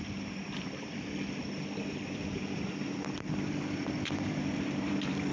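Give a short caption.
A car approaching along the road, its engine hum growing steadily louder through the whole stretch.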